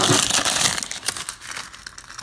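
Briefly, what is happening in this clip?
A baseball-card pack wrapper being torn open and crinkled.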